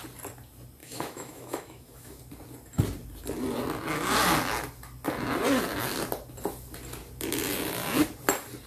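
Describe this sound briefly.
Zipper of a hard-shell EVA camera carrying case being drawn open around the case in several long pulls, with knocks and rubbing as the case is handled and turned.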